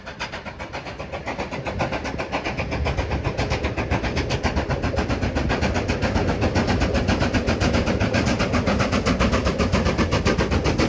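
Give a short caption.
BR Standard Class 5 steam locomotive No. 73082 running past with a passenger train.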